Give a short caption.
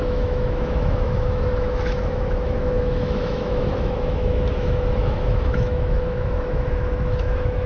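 Bixpy electric kayak motor running steadily with a constant high whine, under heavy wind rumble on the microphone.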